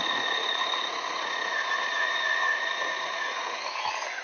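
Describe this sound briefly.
Ryobi 18-volt 10-inch cordless chainsaw running and cutting through a log.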